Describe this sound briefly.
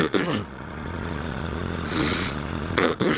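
Honda CBR600RR's inline-four engine idling steadily.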